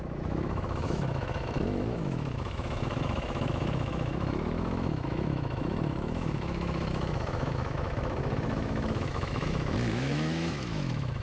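Off-road vehicle engine, ridden hard, revving up and falling back over and over; the pitch rises and drops several times a few seconds apart.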